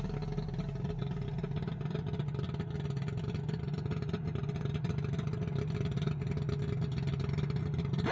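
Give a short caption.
Mercury 2.5-litre V6 two-stroke racing outboard idling with a steady drone.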